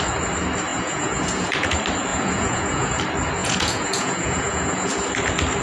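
Scattered clicks of computer keys and a mouse, about seven of them at irregular intervals, over a steady background hiss.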